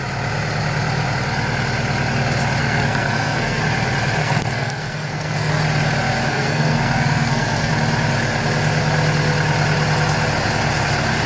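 LS 47-horsepower compact tractor loader backhoe's diesel engine running steadily as the tractor climbs a steep little hill. The sound dips briefly about halfway through, then comes back steady and a little louder.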